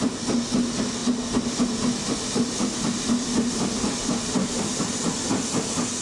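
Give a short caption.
Steam locomotive hauling a train of Mk1 coaches, steam hissing steadily as it approaches and passes, growing louder.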